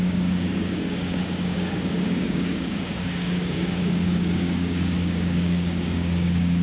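Steady low drone of an engine running at a constant speed.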